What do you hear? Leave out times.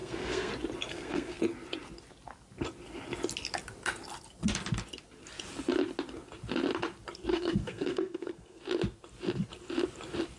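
Crunching and chewing of a miniature fired red-clay pot: pieces of the baked clay are bitten off and chewed. The crunches are many, sharp and irregular.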